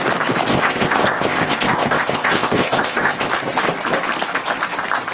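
Audience applauding, the clapping gradually thinning out toward the end.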